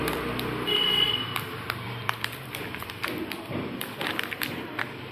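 Metallised plastic biscuit wrapper crinkling in the hand, a run of sharp scattered crackles and light taps as the packet is turned over and set down on a plastic plate.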